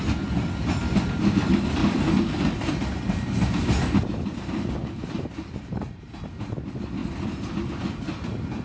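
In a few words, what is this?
freight train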